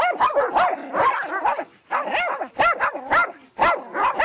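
A dog barking rapidly and repeatedly in quick runs of short, high barks while confronting a snake, with brief lulls about two seconds in and again near the end.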